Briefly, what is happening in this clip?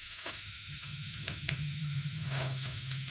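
Potato sticks and peanuts sizzling in ghee in a kadhai while a spatula stirs and scrapes through them.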